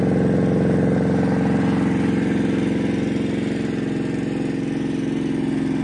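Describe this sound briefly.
Small 1200-watt portable petrol generator running steadily at constant speed, its engine note even and unchanging.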